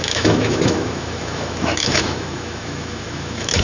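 Metal clicks and rattles of a stud puller and socket being worked onto a broken exhaust manifold stud: a cluster of clicks at the start, another about one and a half seconds in, and one near the end.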